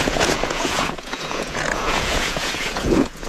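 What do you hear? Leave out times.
A person's footsteps, uneven and scuffing.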